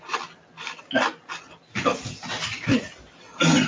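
Close-up crunching and chewing of a crunchy biscuit right at the microphone, in irregular crackly bites, with one louder burst near the end.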